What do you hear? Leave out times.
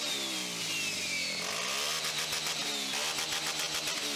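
Scooter engine being revved repeatedly on its stand.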